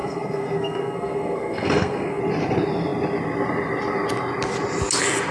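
Steady low hum of a single-serve K-cup coffee machine running, with a short knock about two seconds in and a sharp click about five seconds in.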